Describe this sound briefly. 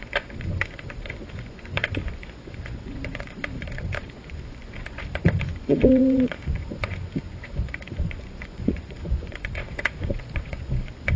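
Scattered knocks and clicks over low rumbling.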